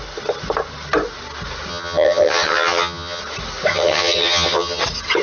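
A china plate knocks a few times against a stainless steel pot as its contents are tipped in. Then a wooden spoon stirs the frying mince in the pot, with a loud burst of stirring noise about one and a half seconds in.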